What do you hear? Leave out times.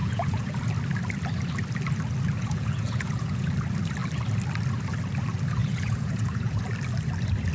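Small stream flowing over rocks: a steady rush of water.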